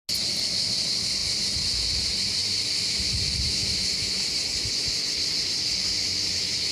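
Steady, unbroken chorus of insects at dusk in the countryside, a high shrill drone that begins abruptly just after the start.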